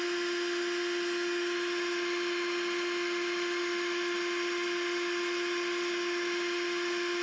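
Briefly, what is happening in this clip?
Blendtec Designer 625 blender motor running with no jar on the base during a timed program.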